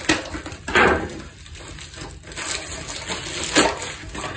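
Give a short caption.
Plastic bag and padded mailer packaging rustling and crinkling as it is handled and moved, with a few louder sharp crackles.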